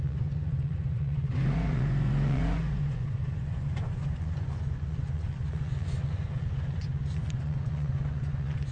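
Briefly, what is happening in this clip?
Motorcycle engine running at low speed, a steady low drone that cuts in after a brief silence.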